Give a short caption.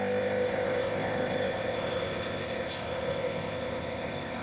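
QMAX NF-1 needle detector's conveyor belt and drive motor running steadily with a constant hum, the conveyor belt stage of the machine's automatic self-test.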